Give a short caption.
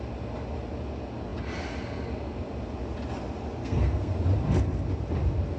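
Seibu 2000 series electric train running, heard inside the car above the underfloor line breaker: a steady low rumble of wheels and running gear.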